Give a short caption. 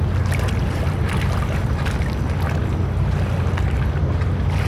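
Steady low rumble of a boat's engine underway, with wind buffeting the microphone and scattered splashes of water against the hull.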